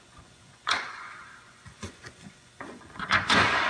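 Two-piece plastic security bolt seal pushed together through the holes in a plastic Gaylord container's lid and side: a few light clicks and knocks, then a loud snap about three and a half seconds in as the halves lock shut.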